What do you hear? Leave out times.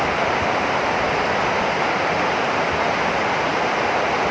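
Shallow river flowing steadily, an even rushing hiss of moving water.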